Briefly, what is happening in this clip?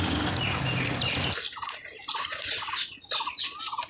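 Outdoor ambience with a steady hiss of insects.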